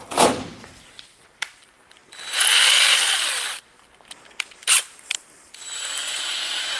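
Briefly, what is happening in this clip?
DeWalt cordless drill run in two short bursts while its keyless chuck is gripped and tightened onto a drill bit, the chuck whirring and ratcheting, the first burst louder.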